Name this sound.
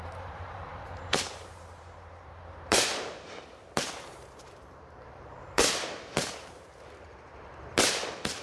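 firework cake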